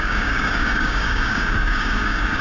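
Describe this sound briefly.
Steady road and wind noise on a moving microphone.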